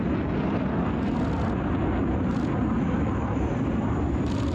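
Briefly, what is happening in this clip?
Jet aircraft noise overhead: a loud, steady rush of engine sound from a display jet in flight.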